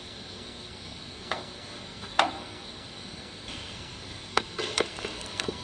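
Factory floor background with a steady low hum, broken by a few sharp metallic clicks and knocks: two single clicks, then a quick cluster of knocks about four and a half seconds in.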